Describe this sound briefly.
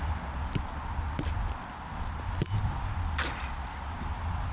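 Soccer balls being struck by a player in Nike Mercurial Vapor 15 Elite boots on artificial turf: a string of sharp kicks and ball impacts at uneven intervals, some much louder than others.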